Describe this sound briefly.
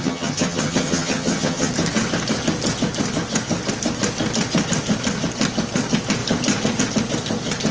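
Whirlpool top-load washing machine agitating a load of bed blankets in water: a steady motor and drive hum with a fast, even pulsing of the agitator and the sloshing wash water.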